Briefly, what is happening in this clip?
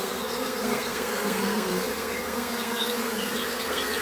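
A swarm of honeybees buzzing, a steady dense hum of many wings close by.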